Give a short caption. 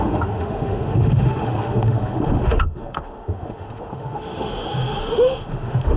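Scuba diver breathing through a regulator underwater.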